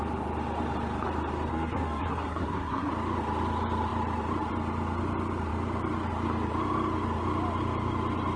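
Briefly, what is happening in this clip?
Motorcycle engine idling steadily: an even low hum with a faint steady whine above it, with no revving.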